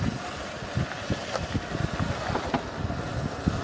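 Wind buffeting the microphone of a camera on an electric bike in motion: a dense rushing noise with irregular low thumps from the ride.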